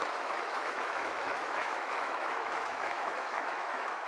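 A church congregation applauding, a steady dense clapping.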